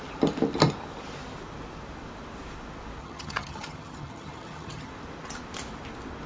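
A slice of crisp toast set down on a ceramic plate: three or four quick soft knocks just under a second in, followed later by a couple of faint light clicks.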